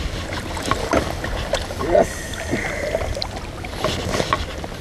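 A landing net is worked in the water beside an aluminium fishing boat to land a bass: a few short knocks and clicks over a low steady rumble of water and wind.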